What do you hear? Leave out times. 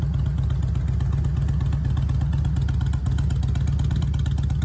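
Harley-Davidson Road Glide's Twin Cam 88 V-twin engine idling steadily, with a deep, even low-pitched rumble.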